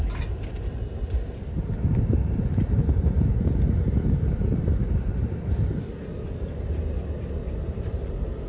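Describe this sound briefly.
Road noise of a vehicle driving, heard from inside the cab: a steady low rumble of engine and tyres. Late on, the engine note gets louder and takes on a clear pitch.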